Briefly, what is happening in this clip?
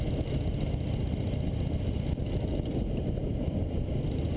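Harley-Davidson V-twin motorcycle cruising at steady speed: a constant low engine rumble heavily mixed with wind rushing over a bike-mounted camera's microphone.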